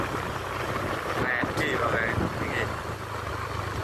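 A steady low engine hum, as of a vehicle idling close by, with a voice calling out about one and a half seconds in.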